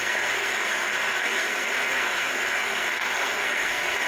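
Steady hiss of record surface noise from an acoustic phonograph, the stylus running on in an empty stretch of groove once the recitation has ended. A faint tick comes about three seconds in.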